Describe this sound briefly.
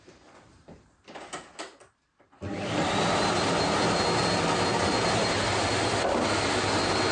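Scattered plastic clicks and knocks as the dust container of a Bosch BGS21X320 bagless canister vacuum cleaner is handled and fitted.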